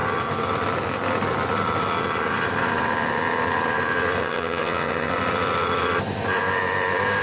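Bench belt sander running with a turned wooden ball pressed against its vertical belt, giving a steady sanding hiss that shifts in pitch as the wood is worked, with a brief lull about six and a half seconds in.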